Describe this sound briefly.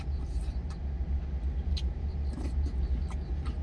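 Someone eating hot doenjang-jjigae from an insulated lunch container: scattered light clicks of a spoon on the container and short sipping sounds. A steady low hum runs underneath, inside the truck cab.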